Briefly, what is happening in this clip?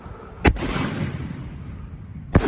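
5-inch canister firework shell.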